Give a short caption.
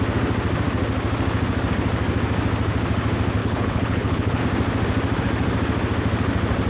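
ATV engine idling steadily.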